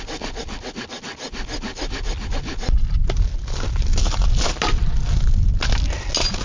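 A hand saw rasps through a log in quick, even strokes. About two and a half seconds in this gives way to several sharp axe strikes splitting wood on a chopping block, with wind rumbling on the microphone.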